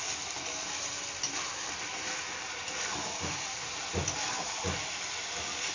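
Fish and fried aubergine sizzling in a metal wok, a steady frying hiss, with a utensil clicking and knocking against the pan a few times.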